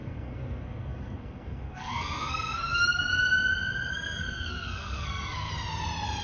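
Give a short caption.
An emergency vehicle's wailing siren over a steady low rumble.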